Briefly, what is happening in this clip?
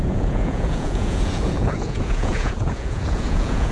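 Heavy wind buffeting on the microphone of a camera carried by a skier going downhill, with the steady hiss and scrape of skis on packed snow under it, surging with the turns.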